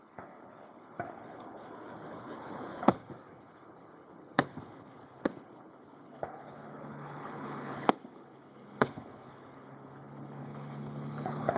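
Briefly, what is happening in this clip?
Aerial firework shells bursting: sharp bangs going off one after another at irregular intervals, with two longer swells of noise between them.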